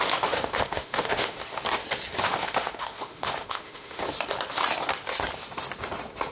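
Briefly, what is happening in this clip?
Foam ink-blending tool scrubbed and dabbed rapidly over the edges of paper sheets, with paper rustling as the sheets are lifted and moved. There are a couple of brief pauses in the strokes.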